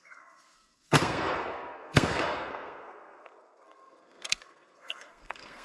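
Two rifle shots about a second apart from a Blaser hunting rifle, each a sharp report with a long echoing tail fading over about a second. A few light clicks follow near the end.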